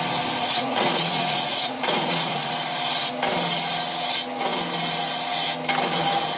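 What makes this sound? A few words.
wood lathe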